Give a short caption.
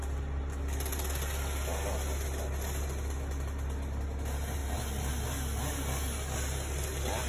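Bucket truck's engine running steadily with a low drone, keeping the aerial lift powered.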